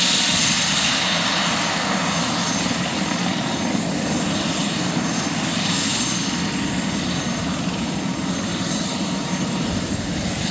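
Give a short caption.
Airbus H145 helicopter running on the ground with its main rotor turning: the steady whine of its twin turboshaft engines over the noise of the rotor, with slow swells in the higher hiss.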